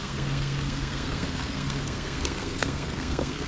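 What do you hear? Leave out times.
Steady rain falling on a flooded pond and wet grass.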